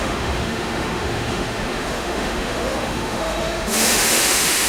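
Maroon Hankyu commuter train pulling into a station platform, with a steady rumble of wheels and running gear. About four seconds in, a loud hiss of air starts and lasts about a second.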